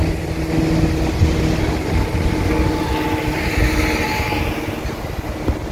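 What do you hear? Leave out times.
Propeller plane flying overhead: a steady engine drone.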